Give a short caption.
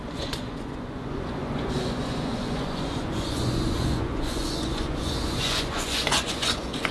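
Handling of violin ribs, blocks and a small metal clamp on a workbench.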